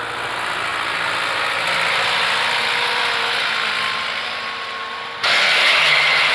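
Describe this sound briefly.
Massey Ferguson 385 tractor's four-cylinder diesel engine running steadily under load while pulling a tine cultivator through the soil.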